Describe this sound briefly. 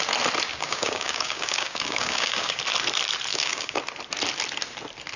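Plastic packet of sliced carrots crinkling as it is handled and emptied, a steady run of small crackles.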